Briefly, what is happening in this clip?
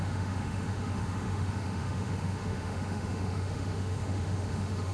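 Steady drone of a Cessna 208B Grand Caravan's single PT6A turboprop engine and propeller, heard from inside the cockpit in flight: a strong low hum with air and engine noise over it.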